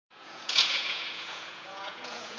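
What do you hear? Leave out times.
Youth ice hockey game in an echoing indoor rink: voices from around the rink over the hall's background, with a few sharp clacks.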